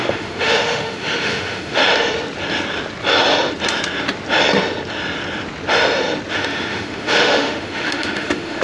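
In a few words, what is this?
breathing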